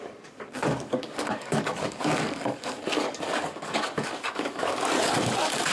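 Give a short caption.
Handling of a LEGO set's cardboard box and its sealed plastic parts bags: scattered clicks and knocks of the box being turned and set down.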